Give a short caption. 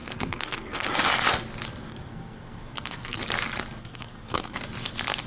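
Foil trading-card pack being torn open.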